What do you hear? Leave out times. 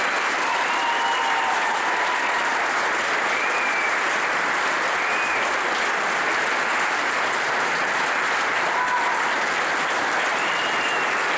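Audience applauding steadily, with a few short calls rising above the clapping now and then.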